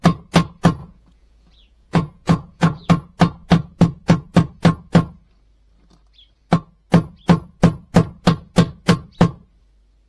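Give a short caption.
Hammer blows driving a new bearing into the bearing seat of an Atlant washing machine's plastic tub, struck through the old bearing used as a driver.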